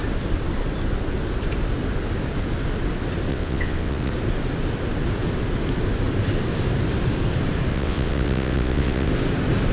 Green Ln, Malton, UK - pheasants leaving roost ...
pheasants leaving roost ... dpa 4060s in parabolic to MixPre3 ... bird calls from ... blackbird ... wren ... robin ... red-legged partridge ... crow ... redwing ... birds start leaving 12.25 ... ish ... much wind through trees ...